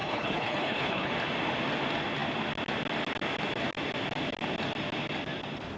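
Steady loud rushing street noise, like heavy traffic, with a short run of sharp clops from a carriage horse's hooves on the pavement about halfway through.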